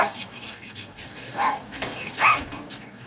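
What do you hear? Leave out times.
Small caged aviary birds calling: scattered short, sharp chirps.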